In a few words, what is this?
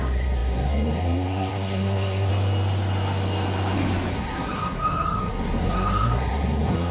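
reach stacker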